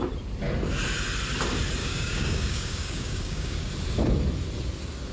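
A coach's engine running with a low rumble, joined about half a second in by a steady hiss, with one heavy thump a little before the end.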